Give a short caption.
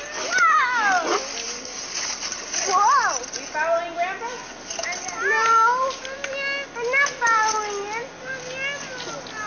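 High-pitched children's voices calling out and squealing in short cries that rise and fall in pitch.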